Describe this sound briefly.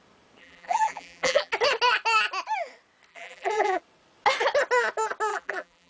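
A baby laughing hard in repeated bouts of gleeful belly laughs, each a quick run of pulses, with short sharp coughs between some of the bouts that set the laughing off.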